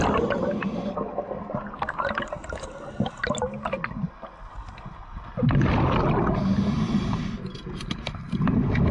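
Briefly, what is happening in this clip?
Scuba diver's regulator breathing heard underwater.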